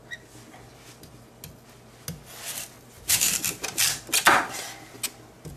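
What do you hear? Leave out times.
Kitchen knife slicing through a large Korean radish and striking a wooden cutting board.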